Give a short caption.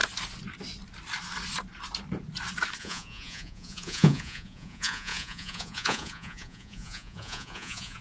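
Hands handling a fold-out disc package: rustling and flicking of the booklet's paper pages, with light taps and clicks on the plastic disc trays.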